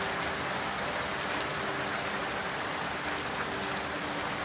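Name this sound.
rain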